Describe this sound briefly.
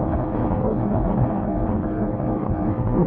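Steady rush of whitewater with wind buffeting the microphone, a loud, even noise.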